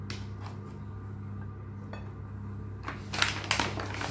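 Plastic packaging crinkling a few times about three seconds in as raw fish is handled, over a steady low hum.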